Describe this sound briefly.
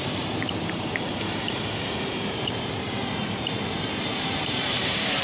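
Align T-Rex 450 Pro electric RC helicopter in flight: a steady high whine from the motor and gears mixed with rotor blade noise.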